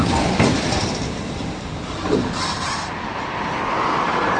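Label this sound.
diesel locomotive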